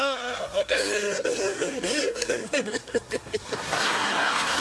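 A man wailing and sobbing in exaggerated comic crying, his voice wobbling up and down in pitch. From about four seconds in, studio audience crowd noise rises under it.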